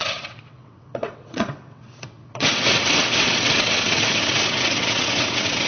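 Electric mini chopper grinding peanuts: a few short knocks and rattles, then the motor starts about two seconds in and runs loud and steady.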